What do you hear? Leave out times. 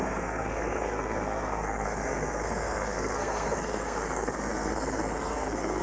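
Farmtrac 60 EPI Powermaxx tractor engine running steadily under load, powering a threshing machine through the PTO while mustard is threshed; the thresher adds a continuous rushing clatter.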